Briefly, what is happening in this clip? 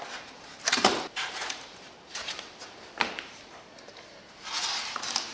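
Styrofoam pieces being handled and coated with wet cement by gloved hands: irregular rustling, scraping and squeaking of foam.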